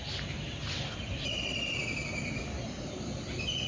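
A bird calling: a trilled call sliding slightly down in pitch, about a second long, given twice, over steady low background noise.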